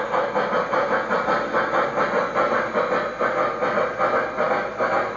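Onboard Proto-Sound 3.0 steam sound of an MTH One Gauge Union Pacific Big Boy 4-8-8-4 model: steady steam-exhaust chuffing in a quick, even rhythm as the locomotive runs smoothly at a low speed step.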